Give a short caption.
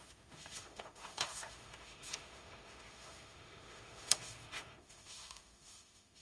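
Sheets of old dictionary paper rustling and sliding against each other as they are handled.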